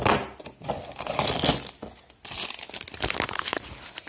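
Cardboard door of an advent calendar being pushed and torn open along its perforation: crinkling and tearing, with a few sharp cracks.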